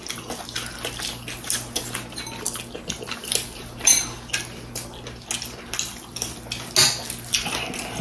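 Eating from a ceramic bowl: a metal spoon and chopsticks clink and scrape against the bowl in many small clicks, two louder knocks about three and a half and six and a half seconds in, with soft mouth sounds, over a low steady hum.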